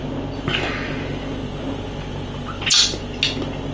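Mouth sounds of someone tasting a beer just after a sip: a soft breath about a second in, then one sharp lip smack near three seconds, followed by a smaller click.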